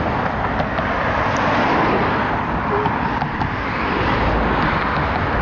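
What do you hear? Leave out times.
Steady road traffic noise from cars passing close by on a busy city road.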